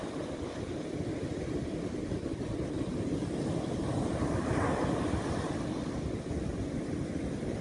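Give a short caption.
Sea surf breaking on a sandy beach.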